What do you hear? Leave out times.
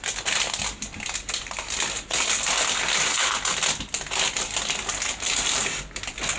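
Plastic wrapper of a Magnum ice cream bar crinkling and tearing as it is opened and peeled off the bar.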